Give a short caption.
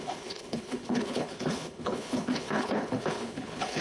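Plastic twist-on lid of a Mighty Mixer shaker bottle being screwed on by hand, with a string of irregular light clicks and taps of plastic on plastic.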